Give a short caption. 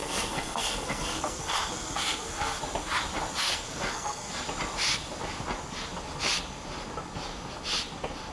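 Steam locomotive, an LNER Gresley K4, pulling away slowly.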